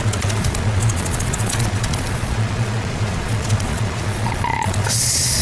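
Computer keyboard typing: scattered, irregular keystrokes over a faint low hum, with a short hiss near the end.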